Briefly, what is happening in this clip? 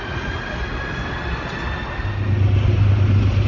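Metro-North diesel locomotive hauling a train of coaches approaches and passes close by. Its engine gives a steady low hum that grows louder as it nears, with rumble from the wheels on the rails.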